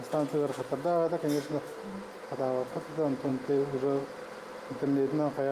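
Only speech: a man talking in short phrases, with a faint steady hum underneath.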